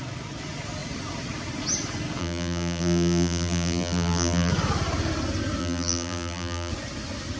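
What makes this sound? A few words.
motor vehicle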